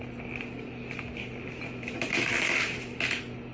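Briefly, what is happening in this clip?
Small clicks and rattles from a Seville Classics metal-framed canvas laundry hamper being handled during assembly.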